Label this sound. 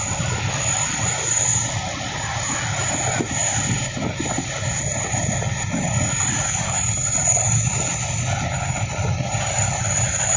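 helicopter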